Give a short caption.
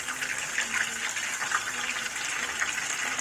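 Hot oil sizzling and crackling steadily around cheese-filled blue-corn masa turnovers deep-frying in a small saucepan.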